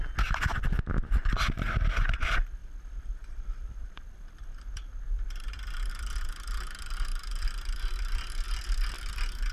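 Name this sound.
boat trailer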